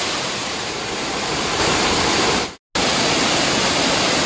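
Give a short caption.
Waterfall: a steady rush of falling water.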